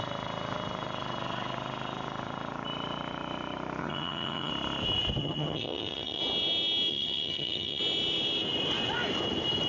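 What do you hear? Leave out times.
Motorcycles running close behind bullock carts.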